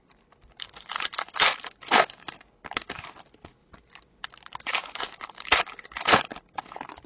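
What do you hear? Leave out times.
Foil wrappers of 2016-17 Panini Prizm basketball card packs torn open and crinkled by hand, one pack after another.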